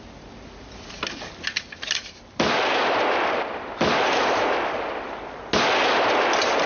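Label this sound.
pistol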